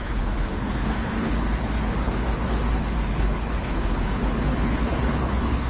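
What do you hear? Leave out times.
Steady road traffic on a wide multi-lane city boulevard, a continuous rumble of passing vehicles.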